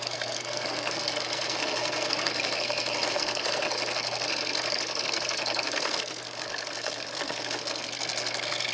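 Drill press running, its bit cutting into a metal pipe fitting to enlarge a hole: a steady motor hum under the rasp of the cut, which gets quieter about six seconds in.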